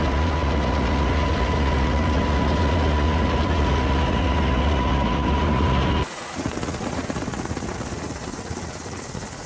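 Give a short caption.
Steady engine and rushing noise of an aircraft in flight, heard from on board, with a steady high whine in the first part.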